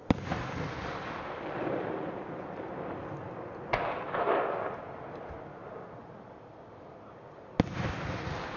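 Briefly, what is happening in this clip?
Aerial firework shells bursting.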